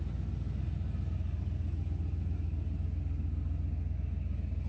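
A car engine idling, a steady, fast-pulsing rumble.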